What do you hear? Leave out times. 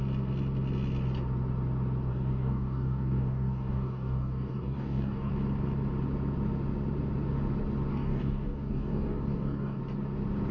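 Farm tractor engine running with a steady loud drone, hooked up to drive a hay grinder.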